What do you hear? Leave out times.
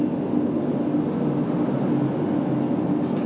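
A steady, even background drone with a constant low hum, like a running machine or vehicle.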